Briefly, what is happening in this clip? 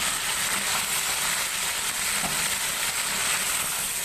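Marinated chicken pieces frying in hot oil in a wok.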